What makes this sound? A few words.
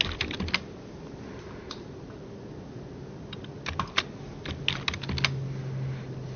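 computer keyboard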